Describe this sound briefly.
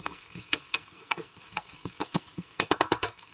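Chopped vegetables and tomato paste sizzling in a nonstick frying pan while being stirred with a plastic spatula, with scraping and clicking of the spatula against the pan; the paste is being cooked out.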